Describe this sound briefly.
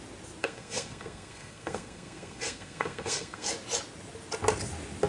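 Chalk scraping and tapping on a blackboard as straight lines are drawn along a wooden ruler and letters are written, with the ruler knocking against the board. The strokes come as short, scattered scrapes and clicks.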